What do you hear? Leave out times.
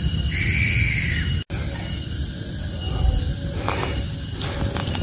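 Steady high-pitched drone of forest insects.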